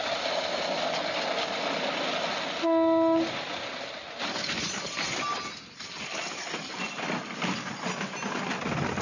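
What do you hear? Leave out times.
Small rail cart running along the rails, a steady rattling noise of wheels on track.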